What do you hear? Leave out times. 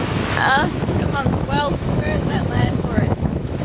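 Strong wind buffeting the microphone over rushing, breaking sea around a small sailing yacht.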